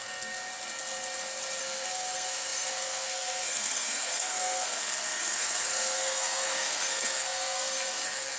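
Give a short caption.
Lionel O gauge Polar Express model train running laps around its track: a steady electric-motor whir and metal wheel rumble with a hiss over it, swelling and easing slightly as the train comes nearer and goes farther.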